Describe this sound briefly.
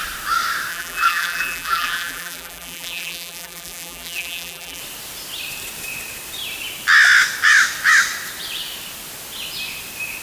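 Outdoor birdsong: a songbird repeats a short, high phrase over and over.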